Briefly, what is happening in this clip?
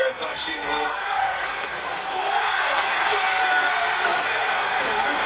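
Rugby league TV broadcast audio: a commentator talking over a stadium crowd.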